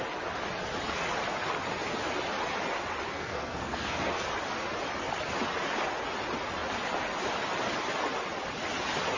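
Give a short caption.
Steady, loud rushing of wind and surf, an even noise without pause.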